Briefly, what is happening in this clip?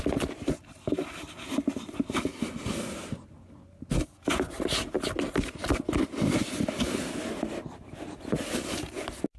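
A cat chewing and biting very close to the microphone: a dense run of clicks, crackles and scrapes.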